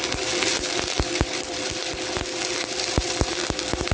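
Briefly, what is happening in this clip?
Stick (SMAW) welding arc crackling and sizzling steadily with frequent sharp pops, as a 1/8-inch 7018 electrode lays the final cap pass uphill on a vertical (3G) plate at about 110 amps, electrode positive. A steady hum runs underneath.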